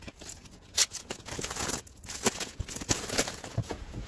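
Clear plastic wrapping being torn and peeled off a new wooden-framed whiteboard: irregular crinkling and crackling with many short sharp snaps.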